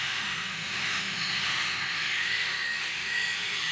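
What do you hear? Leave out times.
Hand-held electric drill grinding into stone, hollowing out the pot of a stone statue: a steady high whine over a gritty rasping.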